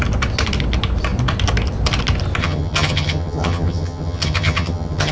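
Typing on a computer keyboard: a quick, irregular run of keystrokes with a few short pauses.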